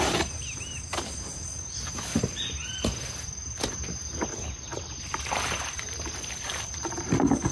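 A hoe scraping and chopping through a pile of wet mortar being mixed on bare ground, in irregular strokes, the loudest a sharp knock of the blade near the end. A steady high insect buzz runs underneath, with a few short bird chirps.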